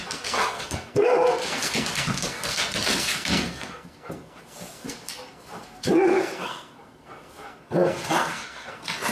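A dog barking in several sharp, loud barks, the loudest about a second in and about six seconds in, with another pair near eight seconds. Between them come scrabbling and clicks of paws on a hardwood floor.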